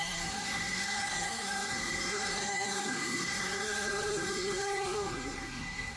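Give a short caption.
CNC router spindle motor running unloaded, cutting air, with a steady high whine of several pitches.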